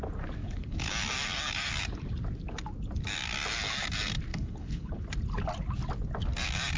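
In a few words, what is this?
kayak on water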